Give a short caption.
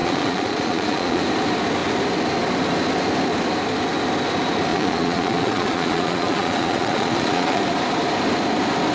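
Helicopter in flight heard from inside the cabin: steady engine and rotor noise with a steady high whine over it.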